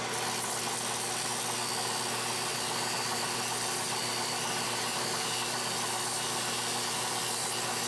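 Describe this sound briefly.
A Scotch-Brite pad rubbed by hand over the face of a lathe chuck body, quiet and scratchy.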